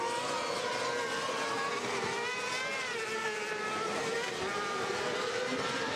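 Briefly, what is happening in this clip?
Several kart cross buggies racing on a dirt track, their engines revving high at several different pitches at once.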